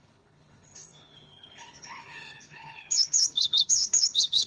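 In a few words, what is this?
tit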